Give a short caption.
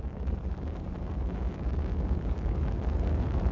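Deep rumbling noise with a hiss above it, growing steadily louder throughout.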